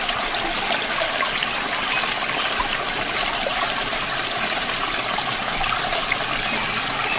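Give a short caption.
Water trickling and pouring in a shallow muddy ditch as it is bailed out with a plastic bucket.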